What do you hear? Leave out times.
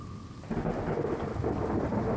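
The last held guitar note dies away.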